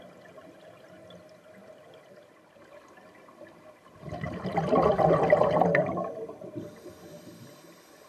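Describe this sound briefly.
Scuba diver breathing through a regulator underwater.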